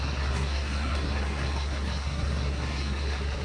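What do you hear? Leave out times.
A steady, unchanging low hum, like an engine idling.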